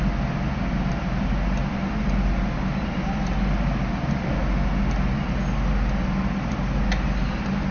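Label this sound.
background hum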